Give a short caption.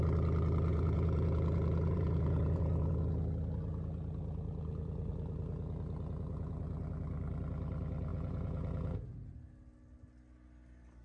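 Chevrolet Silverado cold start through a straight-piped cat-back exhaust. Two light clicks come first.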